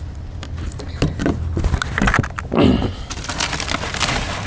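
Aluminium foil crinkling and rustling as a foil-wrapped rack of ribs is handled, with several sharp clicks and knocks scattered through it.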